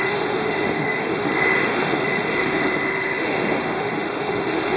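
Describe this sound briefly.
Jet aircraft engines running on an airport apron.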